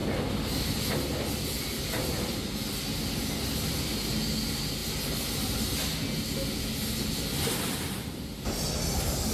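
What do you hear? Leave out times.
Galvanized steel sheets scraping and sliding across the bed of a mechanical guillotine shear over the machine's steady running.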